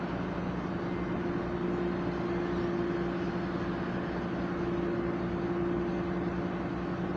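A steady machine hum with a constant low drone over an even background noise.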